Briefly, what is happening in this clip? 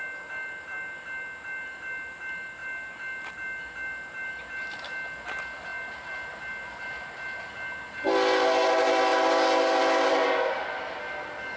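BNSF ES44DC diesel locomotive's air horn.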